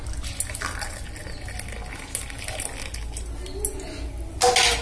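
Hot milk tea pouring and trickling faintly through a plastic mesh tea strainer into a ceramic cup, with a brief louder noise about four and a half seconds in.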